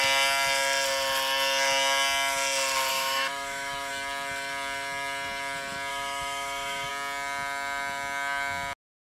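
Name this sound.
electric shaver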